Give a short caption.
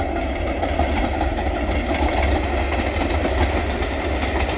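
Class 37 diesel locomotive 37703 working a train, its English Electric V12 engine running steadily under load with train noise from the wheels.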